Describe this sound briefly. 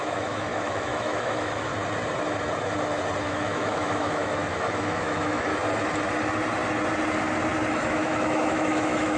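John Deere 7530 tractor's six-cylinder diesel engine running steadily while it pulls a rotavator through the soil, with a held engine tone over a low hum. It grows steadily louder as the tractor comes closer.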